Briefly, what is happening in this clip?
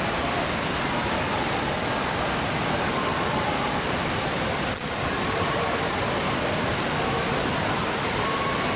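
Indoor water park din.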